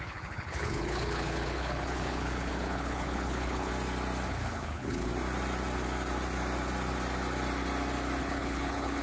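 Petrol engine of a Frontier portable band sawmill running. It picks up sharply to a steady higher speed about half a second in, dips briefly near the middle and comes back up, then runs steadily.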